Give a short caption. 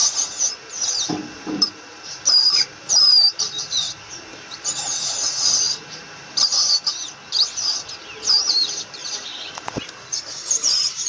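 Rat squeaking: rapid clusters of short, high-pitched squeaks and chirps with quick rising and falling glides, broken by brief pauses, with a few sharp clicks.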